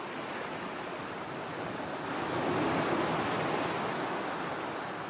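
Ocean surf washing onto a beach: a steady rush of noise that swells about halfway through and then slowly fades.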